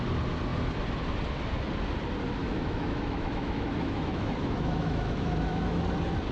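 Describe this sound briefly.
Onboard sound of a Sodi GT5R rental kart's 270 cc, 9 hp single-cylinder four-stroke engine running hard at racing speed.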